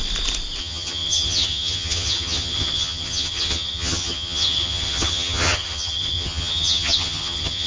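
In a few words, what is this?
insects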